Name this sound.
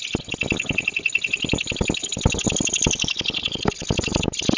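power tool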